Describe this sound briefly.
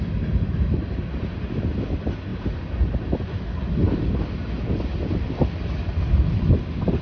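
Cars of a Union Pacific mixed freight train rolling past: a steady low rumble with irregular clicks and knocks from the steel wheels on the rails.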